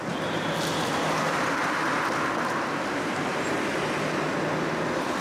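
Street traffic noise: a steady rush of tyres and engines on an asphalt road, rising at the start and holding even.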